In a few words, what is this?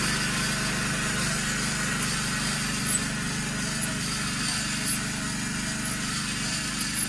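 walking tractor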